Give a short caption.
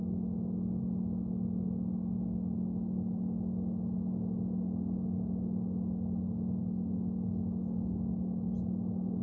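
A steady, unchanging low drone with a rough hum beneath it, from the ambient soundtrack of an experimental film.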